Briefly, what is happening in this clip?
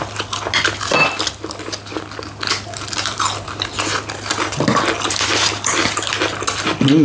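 Close-up eating sounds: crispy, thin-battered fried chicken wings crunching and being chewed, with chopsticks clicking against dishes, as a run of many short sharp crackles and clicks.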